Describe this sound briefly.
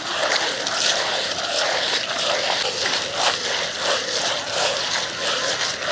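Soaked rice and grated coconut being ground by hand in a traditional stone grinder.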